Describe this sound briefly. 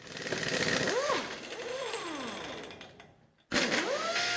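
Pneumatic impact wrench undoing bolts on a suspension arm, run in repeated bursts of rattling hammering whose pitch rises and falls as the tool spins up and slows, with short clanks between bursts.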